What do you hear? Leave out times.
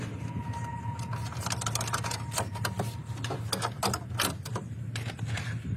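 Hand tools and metal cable lugs on a circuit breaker's bolted terminals: scattered metallic clicks and clatter as cables are fitted and tightened.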